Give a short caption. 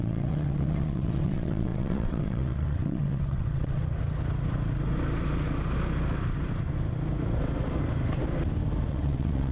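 Motorcycle engine running steadily while being ridden, a continuous low engine note with road noise over it.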